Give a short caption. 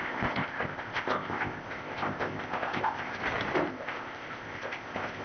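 Small hail mixed with rain falling: a steady patter with frequent sharp ticks of hailstones striking.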